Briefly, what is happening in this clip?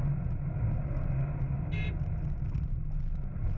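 Off-road vehicle engine running steadily under load while driving over a dirt course, heard from on board as a loud, continuous low rumble.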